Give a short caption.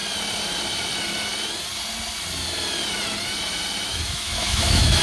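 Cordless drill running and boring into a wooden board, its whine rising and falling with the trigger.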